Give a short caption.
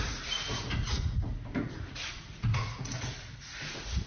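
Knocks, clicks and rubbing of a wooden closet door being handled, over footsteps and handling noise on a hard tiled floor.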